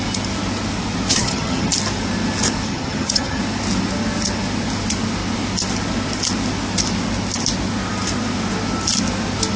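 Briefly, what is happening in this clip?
Boiled corn kernels being pried off the cob by fingers.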